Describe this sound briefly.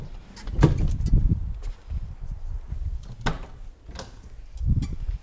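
A car's doors being handled: a few heavy thumps as a door is shut and sharp latch clicks as the front door handle is pulled open.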